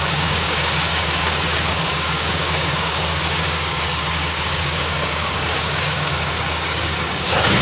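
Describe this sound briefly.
Bentley 8 Litre's big straight-six engine running steadily at idle.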